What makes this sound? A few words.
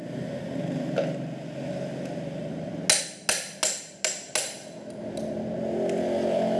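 hammer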